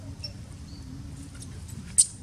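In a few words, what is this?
baby monkey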